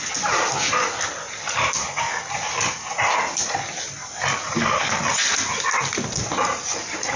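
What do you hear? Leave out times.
Dogs play-fighting: yips, whimpers and short barks, with many short clicks and scuffles.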